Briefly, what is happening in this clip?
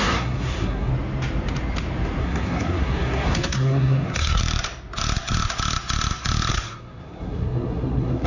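Workshop tool and metal-part noises during scooter CVT reassembly over a steady low hum.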